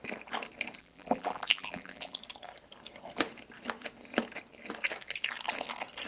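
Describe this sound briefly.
Close-miked wet mouth sounds of eating spicy tteokbokki: sticky chewing of chewy rice cakes, slurping of sauce-coated glass noodles, and many small smacks and clicks throughout.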